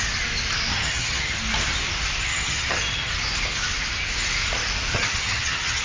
berlin, friedelstraße: backyard window - the city, the country & me: backyard window, swarm of birds
a swarm of birds in the trees of the backyard, raindrops
the city, the country & me: october 24, 2014
99 facets of rain